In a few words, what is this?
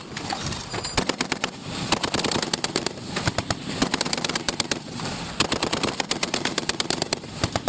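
machine gun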